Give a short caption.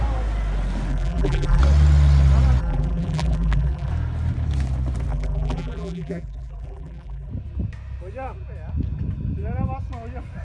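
Land Rover Defender 110 engine revving up and down in repeated bursts of throttle as it works through a steep, rutted dirt gully.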